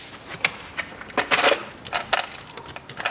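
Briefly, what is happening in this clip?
Plastic timing belt cover being worked loose and lifted off the engine by hand: irregular knocks, clicks and rattles of hard plastic against metal.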